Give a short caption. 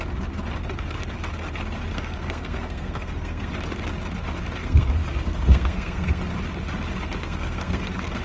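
Heavy rain drumming on a truck's hood and windshield, heard from inside the cab over the steady low hum of the truck's engine idling.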